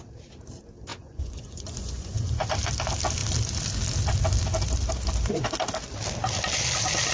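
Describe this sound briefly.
A spoon stirs thick tomato paste in a pan.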